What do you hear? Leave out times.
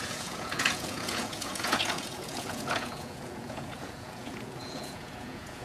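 Plastic wheels of a toddler's ride-on push toy rattling and clattering over stone paving.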